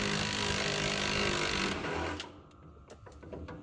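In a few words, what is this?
impact wrench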